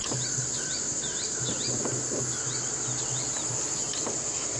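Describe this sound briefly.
Steady high-pitched insect drone with a pulsing buzz over it, and short bird chirps repeating over and over.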